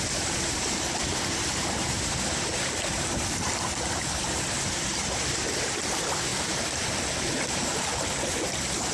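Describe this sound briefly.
Small waves of a calm sea lapping and fizzing on a sandy shore, a steady wash full of small crackles.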